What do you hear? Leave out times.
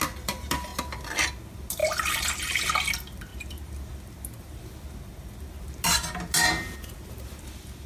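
A metal spoon and ladle clinking and scraping against a stainless-steel pot while stirring liquid in it, with small drips and splashes. Scattered light taps.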